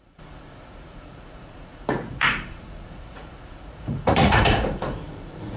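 A pool shot: a soft tap of the cue tip on the cue ball, then a sharp click as the cue ball hits the object ball, about two seconds in. About two seconds later the object ball drops into a corner pocket with a cluster of heavy knocks and thuds, the loudest sound here.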